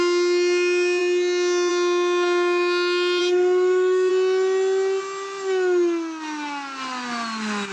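Table-mounted wood router running at a steady high-pitched whine while a strip of cornice molding is fed past the bit, then switched off about five and a half seconds in, its pitch falling steadily as the motor spins down.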